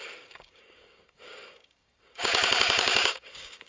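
AK-style airsoft rifle firing one rapid full-auto burst of just under a second, about fifteen shots a second, starting a little past the middle.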